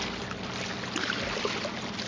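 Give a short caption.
Steady wind and water noise from waves lapping against jetty rocks, with a low steady hum underneath.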